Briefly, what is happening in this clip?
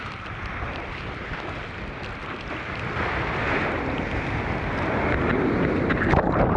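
Ocean water rushing and splashing around a mouth-mounted GoPro as a surfer paddles into and rides a breaking wave, with wind buffeting the microphone.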